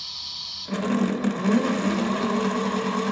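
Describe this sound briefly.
Small electric motor of a toy washing machine turning its water-filled drum.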